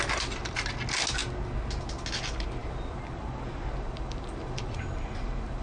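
Parchment paper crinkling and a fork scraping on baked shellfish shell as one piece is pried out of the lined glass dish, loudest about a second in. After that only a few faint clicks over a low hum.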